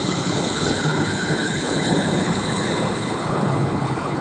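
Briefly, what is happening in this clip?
Wuppertal Schwebebahn suspension railway car running along its overhead steel rail: a steady rumble of the wheels on the rail.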